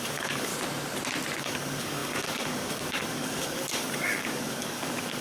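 Flat brush spreading a coat of Mod Podge over a paper print, faint: scattered soft ticks and brush strokes on the paper, the sharpest a little past three and a half seconds in.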